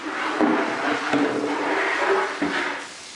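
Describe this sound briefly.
Water from a garden hose running into a plastic bucket and splashing out onto pavement.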